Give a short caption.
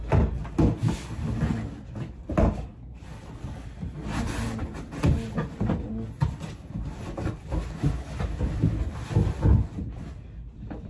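Cardboard shipping box being opened.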